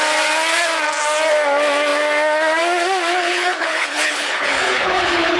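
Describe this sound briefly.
Suzuki motorcycle engine in a Fiat 126 slalom racer, revving hard. The revs rise and fall over and over as the car accelerates and brakes between cones.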